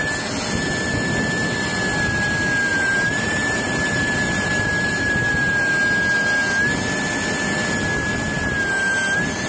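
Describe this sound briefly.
High-speed turbine handpiece spinning a diamond burr as it drills into a topaz: a steady high whine with a hiss, its pitch dipping slightly several times.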